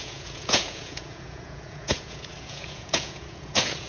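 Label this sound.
chopping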